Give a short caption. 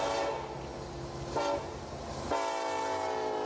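Multi-note air horn of a Norfolk Southern SD70ACe diesel locomotive blowing.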